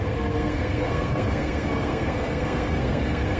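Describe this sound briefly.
Hankyu 6000 series electric train running, heard from inside the front of the car.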